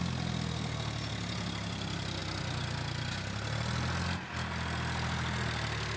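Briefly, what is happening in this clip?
Tractor diesel engine working under load, pulling a loaded trolley through mud, its pitch rising and falling with the throttle.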